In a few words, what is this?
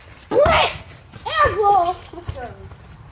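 shouting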